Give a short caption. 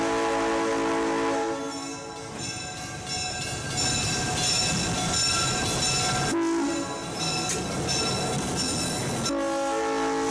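Diesel switcher locomotive sounding its horn as it approaches and passes.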